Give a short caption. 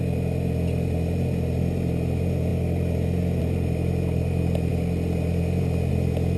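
Sport motorcycle engines idling together, one close engine running steadily.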